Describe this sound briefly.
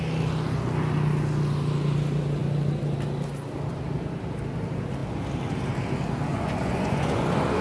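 Road traffic: a motor vehicle passes.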